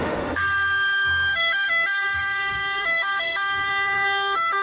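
Italian ambulance siren sounding. It holds one tone, broken every second or so by quick switches between pitches. A short rush of noise comes right at the start.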